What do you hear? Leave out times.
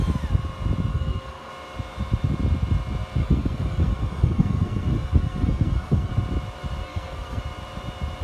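Antminer S9 Bitcoin miner's 120 mm cooling fans running at full speed, a steady whine of several fixed tones.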